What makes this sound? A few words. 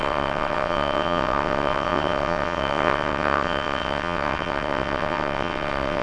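reversing beeper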